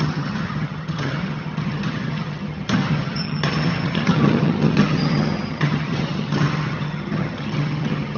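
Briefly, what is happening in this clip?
A basketball being dribbled and bouncing on a hardwood gym floor, with short sneaker squeaks now and then.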